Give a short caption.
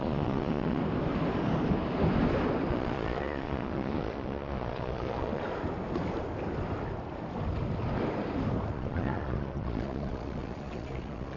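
Whitewater rushing and splashing around a kayak running a river rapid, a steady loud wash, with wind noise on the microphone.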